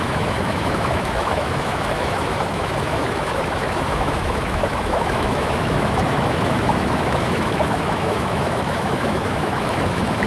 六塊厝, Tamsui Dist., New Taipei City - the waves and stream sound
Sound of the waves, stream sound
Zoom H2n MS+XY
New Taipei City, Tamsui District, April 2016